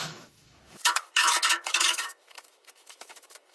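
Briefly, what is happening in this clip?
Irregular clinks, knocks and short scrapes of metal lathe parts and hand tools being handled and worked during disassembly.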